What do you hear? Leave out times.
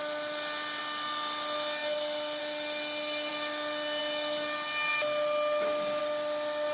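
CNC router spindle running as its bit cuts grooves into a wooden board: a steady whine with a strong hiss from the cutting, its higher tones shifting as the cut goes.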